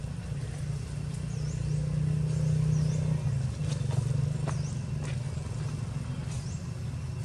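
A steady low mechanical hum, loudest about one and a half to three seconds in, with short high chirps that dip and rise quickly, repeated every second or so.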